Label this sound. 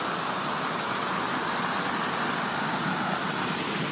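waterfall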